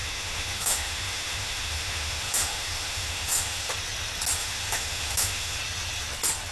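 Seven short, sharp clicks at irregular intervals, about one a second, over a steady low hum.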